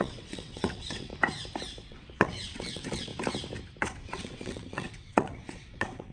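Masala being pounded in a mortar with a pestle: repeated knocks, roughly two a second and unevenly spaced, two of them louder than the rest.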